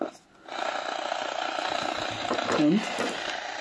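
Selga-404 portable AM transistor radio coming on as its 9 V battery is connected: a steady hiss of static from its small loudspeaker starts under a second in and keeps on, showing the set has power and is receiving.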